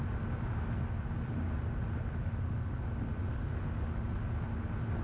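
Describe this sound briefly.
Pipistrel Sinus motorglider's engine and propeller running steadily in flight, with wind rushing over the microphone of a wing-mounted camera. A thin steady whine sits above the low engine noise.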